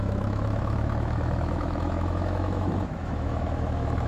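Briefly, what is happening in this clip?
Diesel tractor engine running steadily at low revs as it pulls a trailer heavily loaded with sugarcane.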